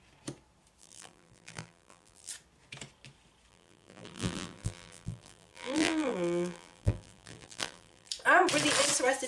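Tarot cards being handled and dealt onto the table: a string of light, separate card snaps and slaps, then a brief shuffling rustle about three and a half seconds in. Past the middle a woman's voice makes a drawn-out sound that rises and falls, and speech begins near the end.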